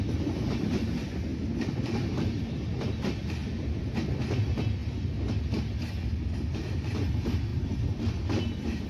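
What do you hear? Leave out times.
Bangladesh Railway intercity passenger coaches passing close by in a steady loud rumble, their wheels clattering rapidly and repeatedly over the rail joints.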